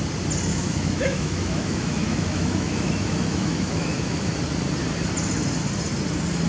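Steady low rumbling background noise, with a few faint clicks and a couple of brief faint high chirps.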